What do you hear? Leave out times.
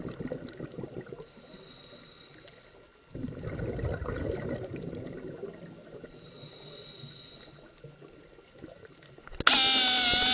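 Scuba regulator breathing underwater.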